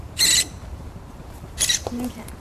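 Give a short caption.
Downy woodpecker held in the hand giving loud, high-pitched calls in short bursts.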